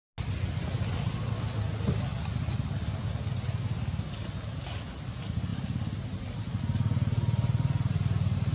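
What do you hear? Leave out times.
Steady low rumbling noise.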